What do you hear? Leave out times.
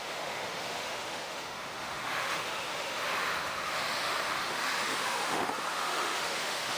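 Cab interior of a Mercedes-Benz Actros 1848 truck on the move: its V6 diesel engine running low under a steady hiss of road and wind noise.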